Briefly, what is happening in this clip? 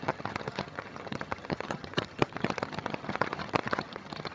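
Steady rain falling, a continuous hiss thick with sharp ticks of individual drops landing.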